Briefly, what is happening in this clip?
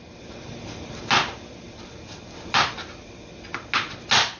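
Kitchen knife chopping raw green papaya on a plastic cutting board.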